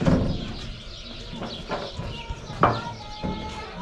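Rural outdoor ambience: birds chirping and a farm animal calling, with faint voices. Two louder sounds stand out, one just after the start and one about three seconds in.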